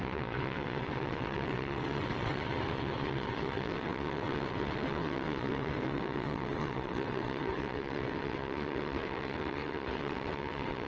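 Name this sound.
freight train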